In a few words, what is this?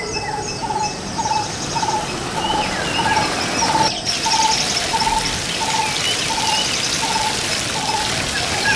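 bird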